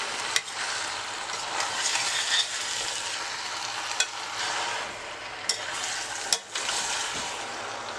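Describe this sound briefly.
Long metal spoon stirring canned beans into browned ground beef in a stainless steel pot: a steady wet churning noise with a scatter of sharp clinks where the spoon strikes the pot.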